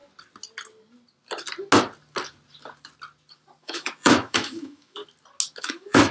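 Partly filled plastic water bottle knocking down on a wooden tabletop four times as it is flipped and falls, with its thin plastic crackling in a hand between landings. The first knock comes about one and a half seconds in, one halfway through, and two close together near the end.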